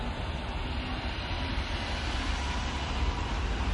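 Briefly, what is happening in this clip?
JAC Sunray van driving slowly past at close range.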